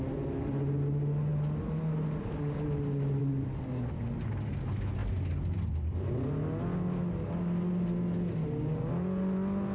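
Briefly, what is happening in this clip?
Race car engine heard from onboard, its revs rising and falling again and again as the driver accelerates and lifts, over a steady rumble of road and tyre noise.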